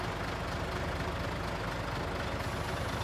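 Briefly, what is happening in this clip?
Scania truck's diesel engine running steadily, powering the hydraulics of its Hiab 220 C loader crane as the boom is raised and extended.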